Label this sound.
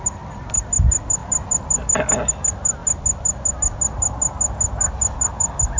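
insect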